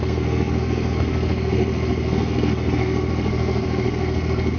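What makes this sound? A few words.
machine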